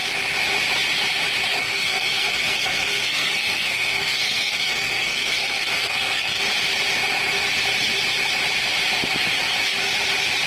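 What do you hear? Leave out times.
Night insect chorus: crickets trilling steadily, with katydids calling in repeated pulses over them.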